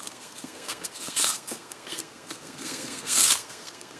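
Cardstock pages and paper tags of a handmade mini album being handled and turned, with small taps and two short papery swishes: one about one and a half seconds in, and a louder one near the end.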